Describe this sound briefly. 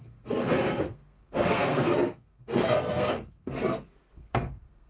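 Thick steel block scraped back and forth on a concrete floor: about six long rasping strokes. Two sharp clicks come just before the first stroke.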